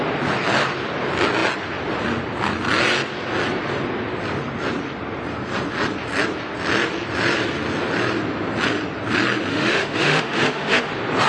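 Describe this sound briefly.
Son-uva Digger monster truck's supercharged methanol V8 revving hard and repeatedly, its pitch climbing and falling as the truck is driven through a freestyle run of jumps and mounds.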